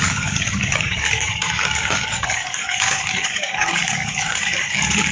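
Low, steady rumble of motor traffic on a wet road, over an even hiss and a few small scattered knocks.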